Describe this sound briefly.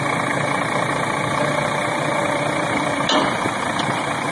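Pickup truck engine idling faintly while the hydraulic arm of its bale bed lifts a round hay bale onto the flatbed.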